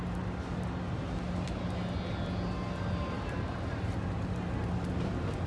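Steady low rumble of idling car engines and street traffic with a constant hum, faint voices far off in the background.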